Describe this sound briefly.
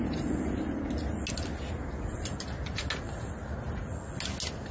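Steady low outdoor rumble, with a few short sharp clicks or chirps scattered through it.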